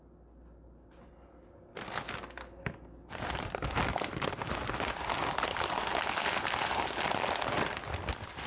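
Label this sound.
popcorn kernels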